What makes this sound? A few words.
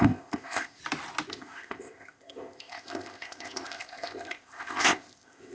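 dripping water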